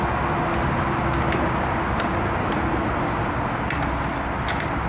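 Three light metal clicks from a small hex bit working the set screws of the hook drive gear in a Singer Stylist 522: one about four seconds in, then two close together.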